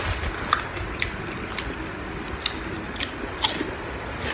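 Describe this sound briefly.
Close chewing and biting of raw pork koi salad with crisp fresh vegetables.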